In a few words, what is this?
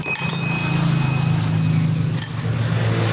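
vehicle engine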